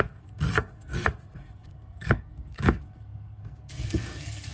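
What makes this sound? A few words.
chopping and frying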